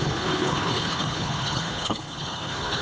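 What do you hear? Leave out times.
Street traffic with vehicle horns tooting.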